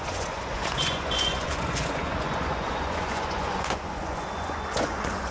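Plastic packing and cotton suit fabric rustling, with a few sharp crackles, as a folded suit piece is taken out of its packet and unfolded, over a steady low rumble.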